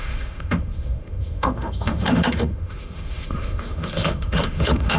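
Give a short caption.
Metal clicking and rattling from a spring-base antenna mount being gripped and swivelled on its truck mount.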